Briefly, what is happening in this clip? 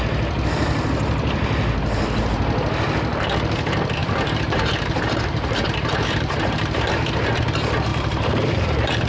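A YX 160cc single-cylinder four-stroke pit bike engine idles steadily on its first run since a new cylinder head was fitted. Scattered small clicks and knocks sound over it.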